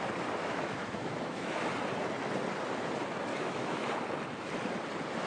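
Choppy bay water splashing and washing in the wind: a steady rushing noise with small splashes now and then.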